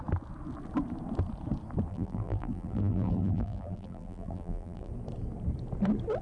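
Muffled underwater sound picked up by a camera held below the surface: low rumbling water movement with many dull knocks as the camera is moved through the water.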